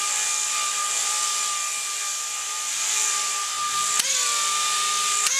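Handheld gyroscope ball spinning fast, giving a steady high whine like a small drill. Twice near the end a click breaks in and the pitch briefly wavers before settling again.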